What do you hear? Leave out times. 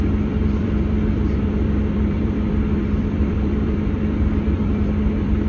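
Inside the passenger saloon of a Class 159 Sprinter diesel multiple unit: the underfloor Cummins diesel engine hums at a steady pitch over a constant rumble of wheels on track as the train draws into a station platform.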